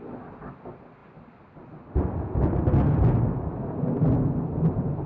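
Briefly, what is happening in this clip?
Thunder.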